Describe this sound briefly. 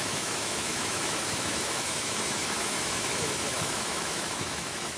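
Silver blink fireworks waterfall, about 7 m long, hissing steadily as its curtain of sparks pours down.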